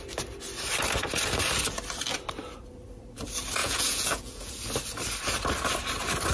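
Sheets of paper rustling and crinkling as they are handled and folded to pour loose flocking fibres back into a tube. There are small clicks and taps throughout, with louder spells of rustling about half a second in and again near the end.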